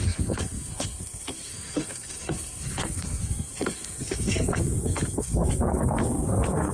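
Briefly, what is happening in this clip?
Small hatchet chopping into a tree trunk in repeated sharp strikes, with bark tearing and stripping between them.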